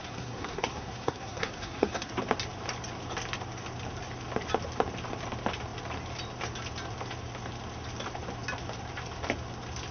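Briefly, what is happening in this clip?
Hail falling: a steady hiss with scattered, irregular sharp ticks of hailstones striking the ground and patio furniture.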